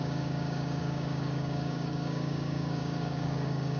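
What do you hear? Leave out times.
Stump grinder's gasoline engine running steadily at speed.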